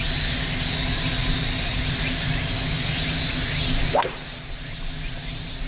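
A 3-wood striking a golf ball off the fairway: a single sharp crack of impact about four seconds in.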